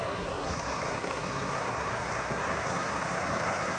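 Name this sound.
tractor engine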